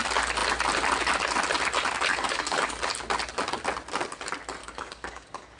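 Audience applause: many separate hand claps in quick succession, dying away near the end.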